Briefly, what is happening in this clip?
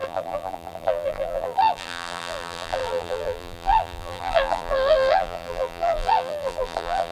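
A flock of swans calling on the water: many short, honking calls, scattered and often overlapping.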